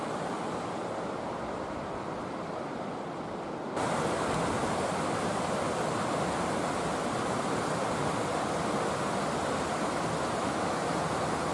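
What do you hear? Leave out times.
Steady rushing of a mountain stream below the gorge.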